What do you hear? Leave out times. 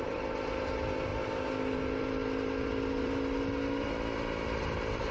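Bajaj M80's single-cylinder two-stroke engine running steadily under way at a near-constant cruising speed, with wind noise from riding.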